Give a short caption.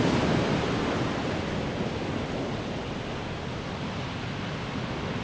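Ocean waves breaking on the shore.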